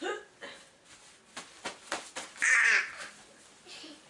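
A toddler's short vocal squeals and giggles as he is rolled about on a bed, with a few light knocks in between, and one loud, high squeal near the end.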